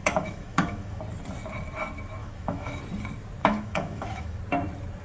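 A wooden spatula stirring whole spices in a little hot oil in a nonstick pan, scraping across the pan with several sharp knocks against it.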